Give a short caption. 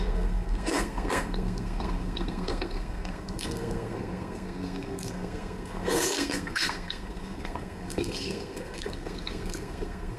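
Close-miked eating sounds of pounded yam fufu and Ghanaian light soup with meat, eaten by hand: wet smacks and clicks of chewing, lips and fingers in the soup, scattered through.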